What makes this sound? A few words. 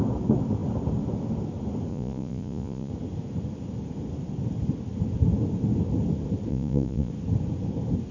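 thunder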